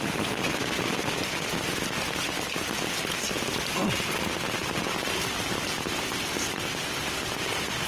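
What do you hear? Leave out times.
Heavy rain pouring steadily.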